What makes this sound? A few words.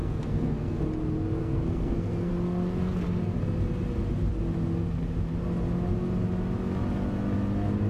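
car engine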